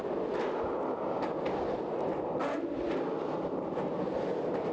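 Skateboard wheels rolling on the concrete wall of a large drain pipe, a steady rumble with scattered sharp clicks and knocks from the board.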